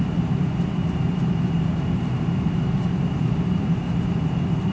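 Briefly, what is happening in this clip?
A steady low mechanical hum with a faint high whine above it.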